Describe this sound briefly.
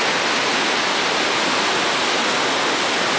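Water released from Kurobe Dam, a concrete gravity dam, rushing in a loud, steady, unbroken roar.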